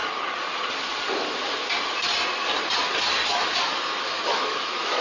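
QH-9905 paper boat tray gluing machine running: a steady mechanical hiss and hum with a string of irregular sharp clacks, bunched about halfway through, as the rollers and forming mechanism work.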